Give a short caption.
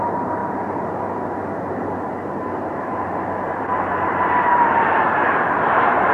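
Twin-engine jet airliner landing.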